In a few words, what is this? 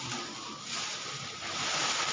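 plastic bag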